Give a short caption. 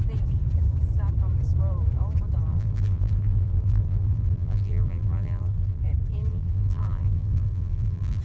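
Steady low rumble of a vehicle driving, heard from inside the cabin, with faint voices now and then over it.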